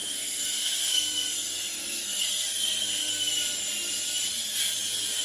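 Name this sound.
monkey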